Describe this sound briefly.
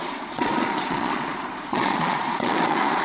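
Tennis balls struck by racquets and bouncing on an indoor hard court in a steady warm-up rally, each sharp pop echoing around the hall.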